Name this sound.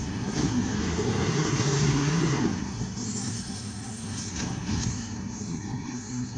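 garbage truck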